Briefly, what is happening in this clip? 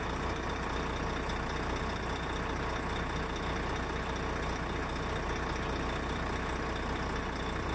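Heavy truck's diesel engine running steadily, heard up close with a strong low hum.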